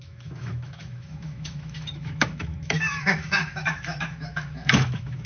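A refrigerator door being opened and a plastic cake container handled, with a few sharp knocks, the loudest about four and a half seconds in, over a steady low hum.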